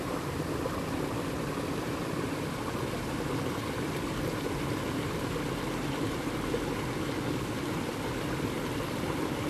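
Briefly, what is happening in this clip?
Water flowing steadily in a stream, an even rushing without breaks.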